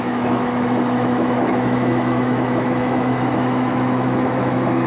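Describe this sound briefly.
Running noise inside a JR East E531 series electric train's motor car (MoHa E530) moving at speed: a steady hum of traction motors and wheels on rail, with a motor tone that climbs slowly in pitch and a few faint clicks.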